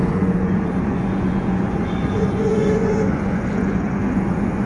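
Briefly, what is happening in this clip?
Nissan Patrol Y61 turbo diesel running steadily as the SUV drives over dirt and mounds.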